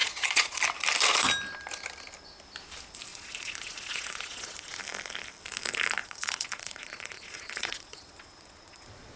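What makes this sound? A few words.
pouring water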